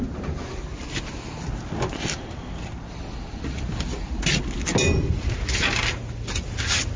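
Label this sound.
knocks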